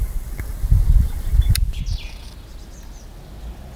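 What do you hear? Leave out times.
Outdoor ambience.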